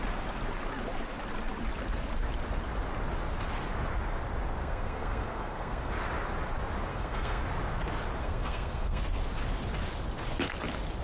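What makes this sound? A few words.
water ambience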